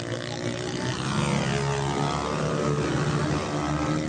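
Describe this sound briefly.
Motocross dirt bike engines revving hard, the pitch rising and falling as the riders work the throttle through the gears.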